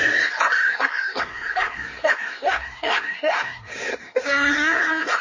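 Human laughter: a run of short laughing bursts, about two to three a second, with longer held laughs near the start and the end.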